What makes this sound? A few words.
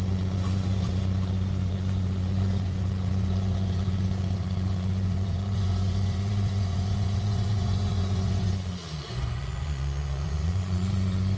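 diesel engine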